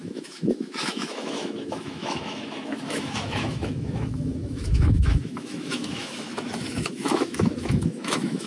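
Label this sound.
rock climbing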